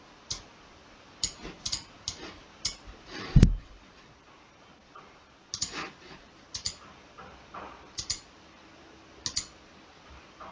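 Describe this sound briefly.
Irregular computer mouse clicks, some in quick pairs.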